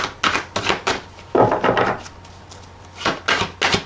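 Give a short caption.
A deck of tarot cards being shuffled by hand.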